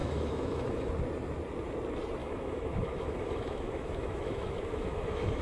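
Steady low rush of wind on the microphone of a bicycle-mounted camera while riding along a road, with tyre and road noise. A short, brighter sound comes just before the end.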